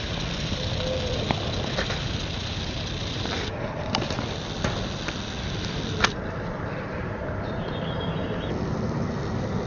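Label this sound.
ambient noise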